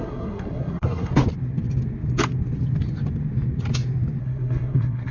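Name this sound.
truck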